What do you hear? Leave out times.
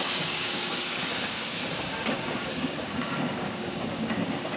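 Industrial saddle-tank steam locomotive moving off with its cylinder drain cocks open.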